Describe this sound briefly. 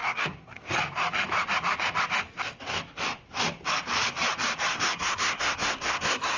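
Brass-backed hand saw crosscutting a small wooden strip in two bouts of quick back-and-forth strokes.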